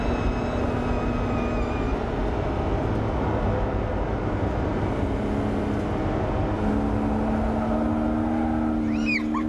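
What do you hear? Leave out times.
Race car engine heard from inside the cabin under hard acceleration.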